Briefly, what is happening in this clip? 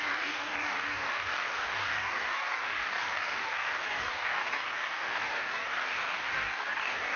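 Large audience applauding steadily.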